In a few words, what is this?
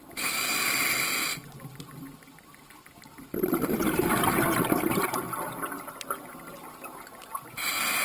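scuba regulator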